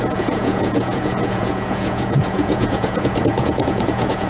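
Toothbrush bristles scrubbing quickly back and forth over a plastic action-figure part, a fast run of short scratchy strokes, rubbing off paint softened by soaking.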